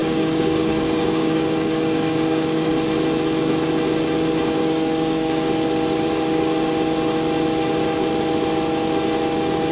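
Steady hiss with an even, multi-tone hum from a running Robinson R44 helicopter, picked up through the cockpit intercom audio feed.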